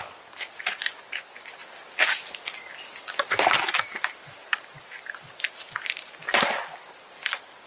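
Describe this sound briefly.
Hultafors Ekelund hunting axe wedged in a big log, knocked down against a wooden chopping block to split the log.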